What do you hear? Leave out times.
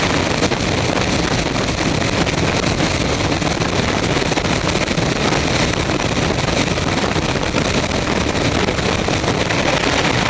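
Steady rush of air and engine noise inside a C-17's cargo hold with the rear ramp open in flight, the four turbofan engines running under the wind.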